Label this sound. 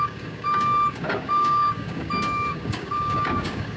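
reversing alarm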